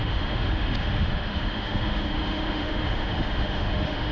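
Wind rushing and buffeting over the microphone of a rider on a moving electric bike, a steady low rumble. A few faint steady tones run underneath.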